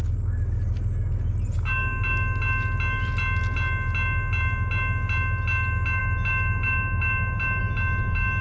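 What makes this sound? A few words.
crossing bell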